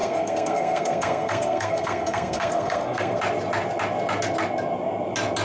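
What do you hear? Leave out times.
Teaspoon clinking against the inside of a ceramic mug as instant coffee is stirred.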